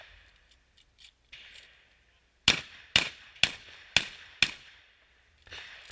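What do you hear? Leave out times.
Shotgun fired in rapid strings.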